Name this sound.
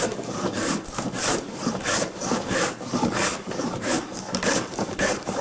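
plough plane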